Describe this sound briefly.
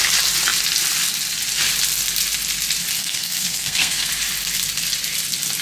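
Buckwheat groats frying in butter in a pan with pieces of meat and onion.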